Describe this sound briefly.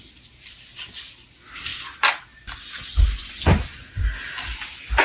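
Hands working a fabric strip and vinyl piece on a wooden sewing table.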